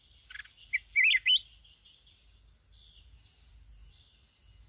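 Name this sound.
bulbul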